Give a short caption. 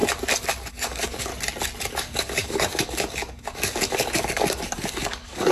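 Plastic spice shaker jar of taco seasoning being shaken upside down: rapid rattling clicks, with a few brief pauses.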